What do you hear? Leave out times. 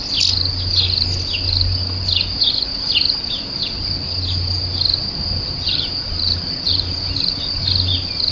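Cricket-like chirring in a steady high, pulsing trill, with many short bird chirps over it and a low hum underneath.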